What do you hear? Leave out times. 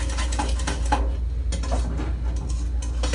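A spoon stirring a sugar, Jell-O and corn syrup mixture in a large pan, with many irregular clinks and scrapes against the pan and a few brief pauses. The mixture is not yet boiling. A steady low hum runs underneath.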